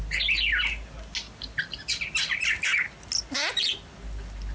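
Budgerigar chattering: a continuous run of quick chirps and warbled whistles, with a louder falling call about three quarters of the way through.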